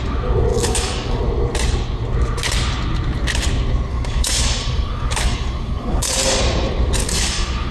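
Drill rifles being slapped and handled in a silent drill routine: sharp clacks about once a second, two much louder ones about halfway and two-thirds through, each echoing in a large hall, over a low steady hum.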